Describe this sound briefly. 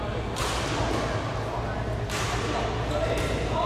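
Badminton rackets striking a shuttlecock in a doubles rally.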